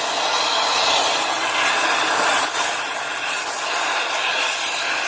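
Oxy-fuel gas torch flame hissing steadily while it heats a bolted steel pivot bracket.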